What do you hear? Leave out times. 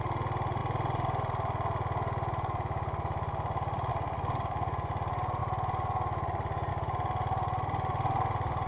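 Small dual-sport motorcycle engine running at a steady cruising speed while riding a rough dirt road, heard from the rider's position.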